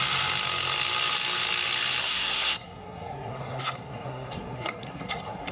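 Small cordless power ratchet running a nut down onto a ground cable for about three seconds, then stopping; a few light metallic clicks follow as the tool is worked on the fastener.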